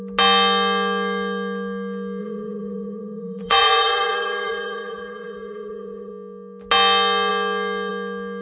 Rue Jean Jaurès, Haspres, France - Haspres - Département du Nord église St Hugues et St Achere - Tintements cloche Aîgüe.
Haspres - Département du Nord
église St Hugues et St Achere
Tintements cloche Aîgüe.